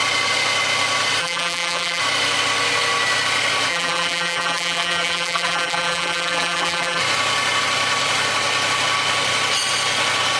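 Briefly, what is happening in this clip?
CNC wood-turning lathe running: a steady, loud machine noise with a constant high whine.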